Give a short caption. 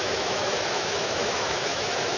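Water of the Trevi Fountain cascading over its rock steps and falling into the basin: a steady rushing splash.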